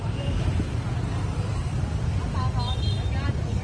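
Busy street with motorbike engines running close by at walking pace, a steady low rumble, and people talking in the crowd, with a few voices standing out near the end.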